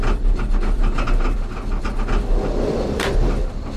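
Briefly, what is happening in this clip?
Inside a moving gondola cabin.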